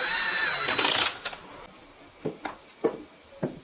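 Cordless drill/driver running as it drives a screw into a wooden jig, its motor whine ending with a brief clatter about one and a half seconds in. Then several light, separate knocks of wooden pieces being handled on the bench.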